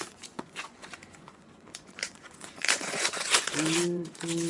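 Wrapping paper crinkling and tearing as a gift is unwrapped, with a louder burst of rustling and ripping about two and a half seconds in. Near the end a man's voice makes two short, steady notes.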